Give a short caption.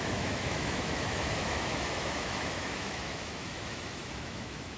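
Ocean surf: waves breaking into white water.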